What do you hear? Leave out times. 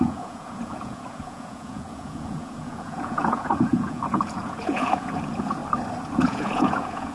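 Kayak paddles dipping and splashing in a shallow riffling stream, water gurgling and lapping around the hulls.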